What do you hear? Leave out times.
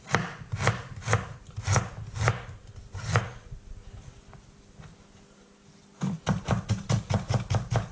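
Chef's knife cutting ginger on a plastic cutting board.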